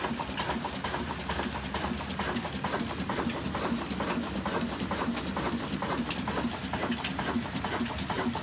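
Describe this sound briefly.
1950 Ruston Hornsby 35 HP diesel engine running steadily at close range, its moving parts making a fast, even mechanical clatter.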